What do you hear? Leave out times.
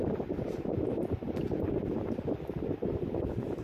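A metal slotted spoon scooping thick meat sauce from a metal pan and spreading it over ravioli in a casserole dish: a continuous run of wet squelching with small scraping clicks.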